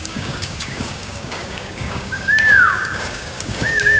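A reining horse's hoofbeats on soft arena dirt as it lopes its circles, with a loud whistle about two and a half seconds in, held briefly and then falling in pitch.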